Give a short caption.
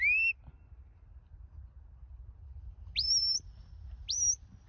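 A sheepdog handler's whistle commands to a working dog.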